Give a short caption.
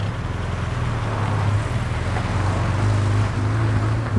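Peugeot 304 Coupé S's four-cylinder engine running steadily as the car drives past over gravel, with tyre noise over the engine hum. It grows louder as the car comes close and eases off as it moves away.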